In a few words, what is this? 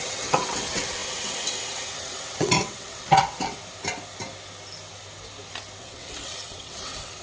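stirring pot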